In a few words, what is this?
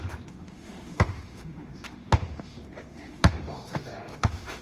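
basketball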